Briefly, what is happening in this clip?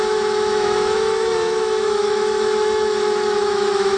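FPV quadcopter's motors and propellers whining steadily, heard from its onboard camera.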